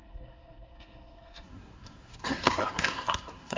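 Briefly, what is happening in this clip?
Wind rumbling on the microphone with scattered light taps.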